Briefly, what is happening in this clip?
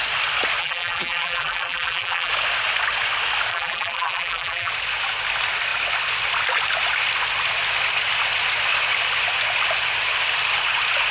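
Steady rushing and babbling of a shallow brook flowing over rocks.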